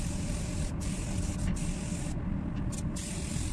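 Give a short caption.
Gravity-feed spray gun hissing as compressed air atomises base-coat paint. The hiss cuts out and restarts a dozen or so times at irregular intervals as the trigger is released and pulled again, over a steady low rumble.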